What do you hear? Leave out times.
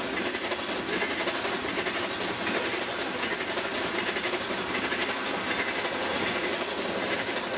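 A BNSF freight train's covered hopper and tank cars rolling steadily past close by: a continuous rumble and clatter of steel wheels on the rails.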